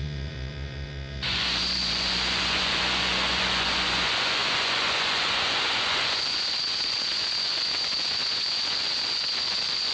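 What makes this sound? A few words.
static noise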